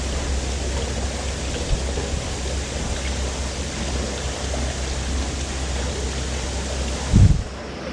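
Steady rushing hiss of background noise, with a short low thump near the end.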